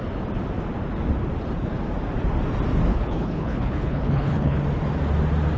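Traffic noise: a motor vehicle running close by, with a steady low engine hum in the second half.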